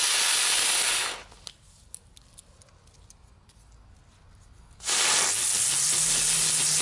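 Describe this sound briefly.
Keller Brummkreisel ground spinner fireworks firing one after another.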